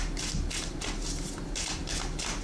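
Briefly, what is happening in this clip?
A tarot deck being shuffled by hand: a quick, irregular run of soft card clicks and flutters.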